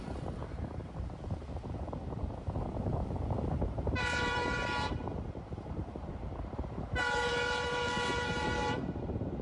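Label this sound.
train horn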